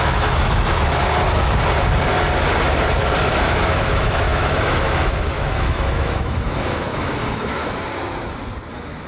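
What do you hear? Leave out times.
Heavy diesel engines of a Volvo A25E articulated hauler and a Volvo EC300DL excavator running steadily as the loaded hauler pulls away.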